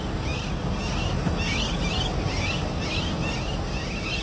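A steady low rumbling noise with birds chirping over it, short calls repeating a few times a second.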